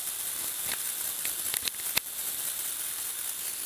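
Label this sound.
electric motor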